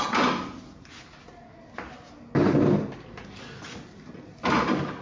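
Kitchen handling noises: three short bursts of knocks and rustling, the loudest a sudden clatter about two seconds in.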